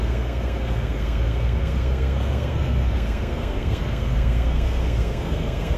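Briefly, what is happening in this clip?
Bus running along the road, heard from inside its cabin.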